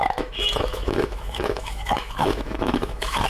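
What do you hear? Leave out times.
Hard clear ice being bitten and chewed close to a clip-on microphone.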